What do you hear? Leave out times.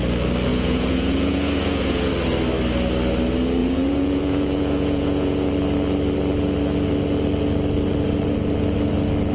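Ultralight trike's engine and pusher propeller running steadily at low power.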